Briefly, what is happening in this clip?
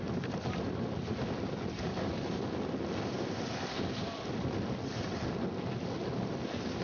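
Strong wind blowing across the microphone, a steady low rushing rumble, over choppy water.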